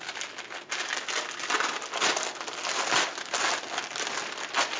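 Christmas wrapping paper being torn open by hand, a continuous crinkling broken by short rips.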